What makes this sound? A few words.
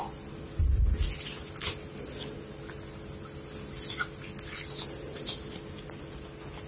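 slime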